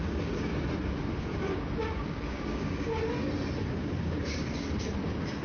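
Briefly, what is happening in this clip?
CN freight train's hopper cars rolling past at close range: a steady rumble with the wheels clacking over the rail joints and, now and then, a short squeak.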